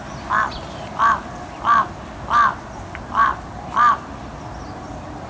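A bird calling six times in an even series, one call about every two-thirds of a second.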